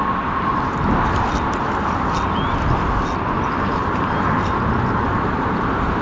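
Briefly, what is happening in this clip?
Steady outdoor rumble and hiss of wind on the microphone and flowing river water, with a few faint short bird chirps.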